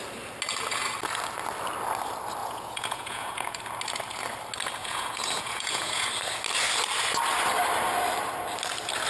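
Hockey goalie's skate blades scraping and carving across the ice as he pushes and slides around the crease, with sharp clicks and knocks of equipment throughout.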